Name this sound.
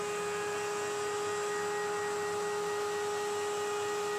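CNC machine motor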